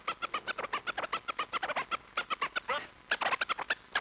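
A DJ scratching a record on a turntable: a rapid run of short back-and-forth strokes on a pitched sample, each a quick chirp sliding up or down in pitch, about six a second, with a couple of brief pauses.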